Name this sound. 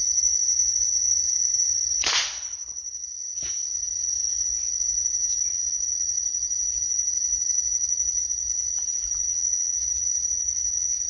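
air rifle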